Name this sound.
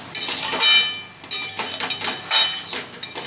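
cooking pan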